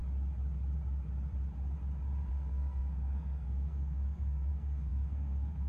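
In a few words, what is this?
tank engine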